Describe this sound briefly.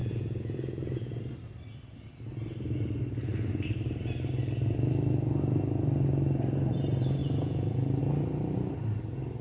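Motor vehicle engine passing by off-screen: a low hum that swells briefly, dips.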